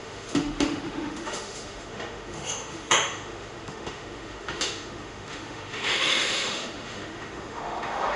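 Plastic bottles and a ceramic holder being picked up and set down on a marble vanity top: a few separate sharp knocks and clinks, then a longer rubbing hiss about five and a half seconds in.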